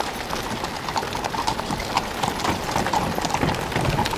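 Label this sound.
horse hooves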